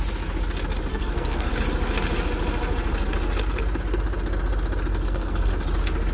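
New Holland tractor's diesel engine idling steadily, with an even low firing rhythm.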